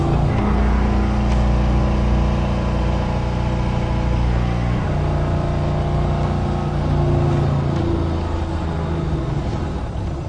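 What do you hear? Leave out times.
High-pressure fluid pump running steadily under load, its hum shifting pitch a few times, as it drives fluid into a legacy coax cable to push the cable's core out.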